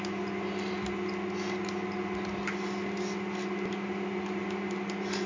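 A steady electrical-sounding hum with a low tone and several higher ones, and a few faint clicks from a small handheld object being handled.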